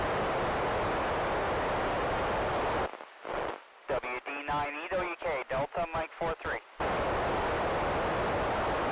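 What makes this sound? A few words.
radio receiver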